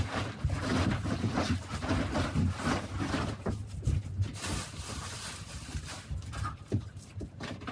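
Soft rustling, patting and light clicks of plastic-gloved hands scooping sushi rice and spreading it onto a nori sheet on a bamboo rolling mat, with a brief brighter rustle about four and a half seconds in.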